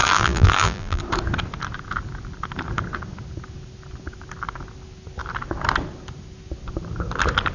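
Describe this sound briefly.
Plastic Rubik's cube being twisted by hand close to the microphone.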